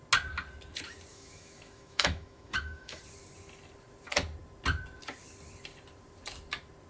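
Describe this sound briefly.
Hand silkscreen printing work.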